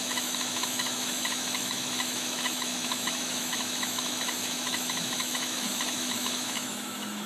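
60-watt LaserPro II laser engraver at work on glass: a steady hum and hiss with a regular tick about three times a second. About six and a half seconds in, the hiss and the ticking drop away, leaving the low hum.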